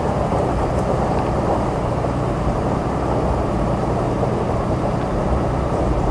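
Ram 2500's 6.7 L Cummins turbo-diesel and drivetrain running steadily at a slow crawl, a low even rumble with rushing noise over it, picked up by a camera mounted outside on the truck.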